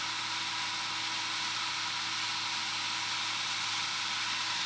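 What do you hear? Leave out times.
Massey Ferguson 9895 combine harvester running steadily while cutting and threshing wheat: a constant machine hum with several steady whining tones over a broad rushing noise.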